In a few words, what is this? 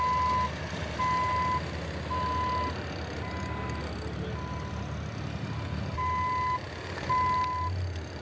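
backup alarm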